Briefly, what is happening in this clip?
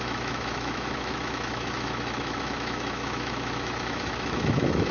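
Vehicle engine idling steadily.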